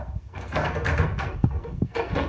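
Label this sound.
air conditioner fan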